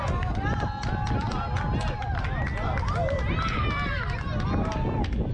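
Several people shouting and yelling, with long drawn-out calls, over a steady wind rumble on the microphone.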